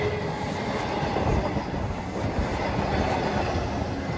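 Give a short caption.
Comeng electric suburban train passing close by.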